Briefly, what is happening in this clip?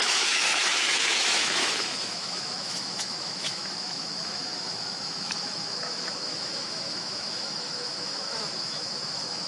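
Steady high-pitched drone of insects.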